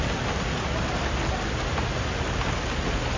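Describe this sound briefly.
Rain falling steadily, an even hiss with no breaks or single events standing out.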